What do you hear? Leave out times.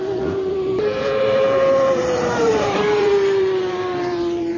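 Racing motorcycle engine running at high revs as the bike speeds away down the straight.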